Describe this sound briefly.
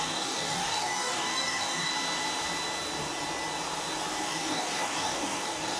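A 2-horsepower electric blower motor, the air supply of an air-dolly mover, switched on.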